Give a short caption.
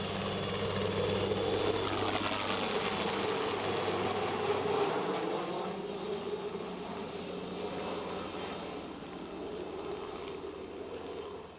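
Helicopter flying close by, its rotor and engine noise carrying a steady high whine.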